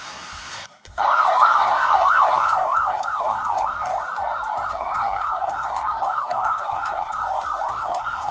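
A siren in a fast yelp, its pitch rising and falling about four to five times a second at a steady level. It starts suddenly about a second in, after a moment of quieter background noise.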